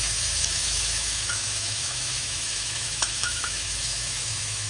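Shelled baby clams frying in hot oil in an aluminium wok: a steady sizzle, with a few light clicks about three seconds in.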